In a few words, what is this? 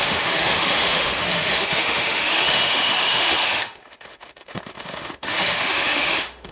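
hand mixer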